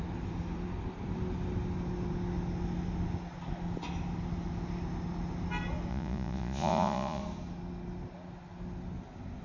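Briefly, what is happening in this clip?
Heavy diesel engines running steadily as a truck crane hoists a shipping container off a truck trailer.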